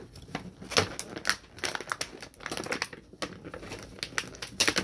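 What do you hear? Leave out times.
Thin clear plastic blister packaging crinkling and crackling in irregular clicks as small toy figures are pushed out of it by hand.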